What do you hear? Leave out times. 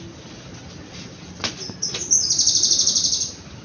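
A few sharp snaps as pumpkin leaf stalks are broken off by hand.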